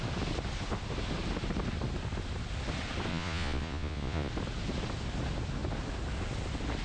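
Heavy wind buffeting the microphone over the rush of sea water past a racing sailboat under way at speed, with brief swells of hissing spray about three and a half seconds in and again near the end.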